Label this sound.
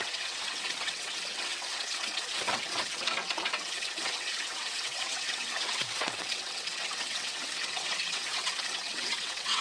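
water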